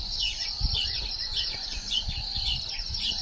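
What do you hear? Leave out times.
Wild birds chirping in a dense, continuous chorus of short, rapidly repeated high chirps, over a low rumble.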